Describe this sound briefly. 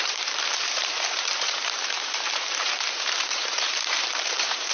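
A steady hiss of noise dense with fine ticks and crackles, like rain pattering on a surface, holding even throughout.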